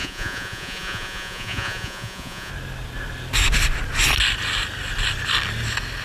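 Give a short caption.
Footsteps crunching and scraping on a rocky dirt trail, coming in several bursts of uneven steps with quieter gaps between.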